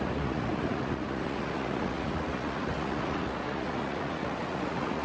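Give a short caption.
Small sea waves breaking and washing up a sandy beach, a steady rushing surf.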